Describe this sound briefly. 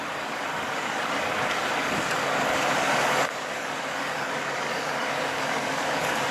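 Dodge 5500 bucket truck's engine running steadily, heard across the lot.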